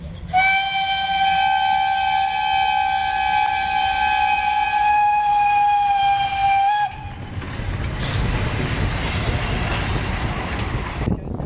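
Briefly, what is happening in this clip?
Steam locomotive whistle blown in two long, steady blasts.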